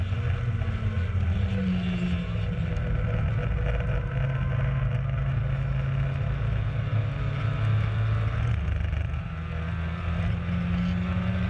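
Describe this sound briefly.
Mazda MX-5 race car's four-cylinder engine running hard on track, heard from on board, its pitch stepping up and down with throttle and gear changes.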